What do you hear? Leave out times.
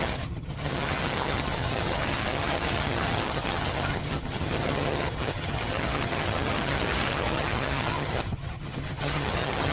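Small waves washing up on a sandy beach, under steady wind noise on the microphone.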